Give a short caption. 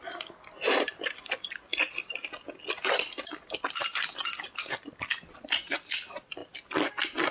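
Close-up eating sounds: wet chewing and smacking on boiled dumplings, with chopsticks clicking against a glass dipping bowl in many short sharp clicks.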